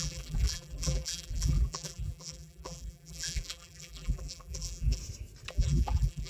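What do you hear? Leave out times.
A spatula stirring and scraping a thick flour batter in a stainless steel bowl, with repeated clicks and scrapes against the metal as coconut milk is worked into the flour.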